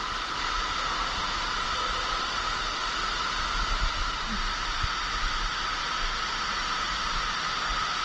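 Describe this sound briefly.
Steady rushing hiss of an underground waterfall, water pouring and spraying down a mine shaft.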